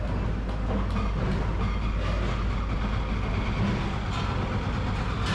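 A steady low engine rumble with a noisy haze and scattered short clicks and knocks.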